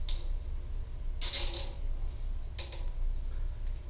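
A zip tie being pulled tight through its locking head, ratcheting in three short zips: a brief one at the start, a longer, louder one about one and a half seconds in, and a short one near three seconds.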